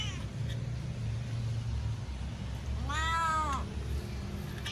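Domestic cat meowing to be fed: a short meow right at the start, one long meow that rises and then falls about three seconds in, and another beginning at the very end. A steady low hum runs underneath.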